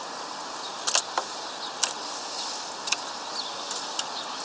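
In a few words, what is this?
outdoor ambience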